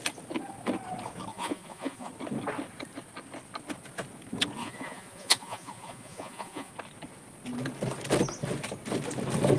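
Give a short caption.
Brittle tamarind pod shells cracking and crumbling as they are broken open by hand, mixed with chewing of the sticky pulp.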